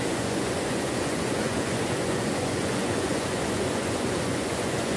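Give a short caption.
Small river waterfall rushing steadily into a pool, heard up close as a loud, even wash of water.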